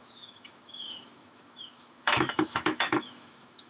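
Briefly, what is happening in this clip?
A paintbrush rattled against a hard container in three short bursts of rapid clinking. Small birds chirp faintly in the background.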